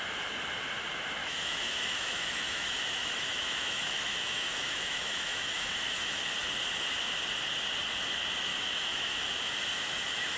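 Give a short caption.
Loud, steady rush of whitewater rapids on a creek running high.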